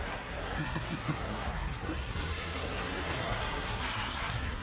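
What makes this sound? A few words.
ocean waves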